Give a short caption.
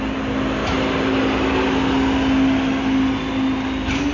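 Rear-loader garbage truck.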